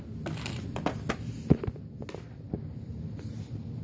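Scattered light clicks and taps of a cardboard and paper box set being handled and opened by hand, over a steady low hum.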